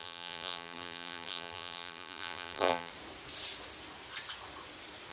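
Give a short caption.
Scissors cutting paper, with quiet paper rustling and handling and a few sharp clicks.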